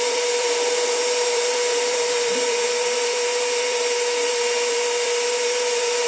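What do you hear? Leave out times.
Metal lathe running in reverse, with a boring bar fed on the compound cutting an angled face onto a brass part.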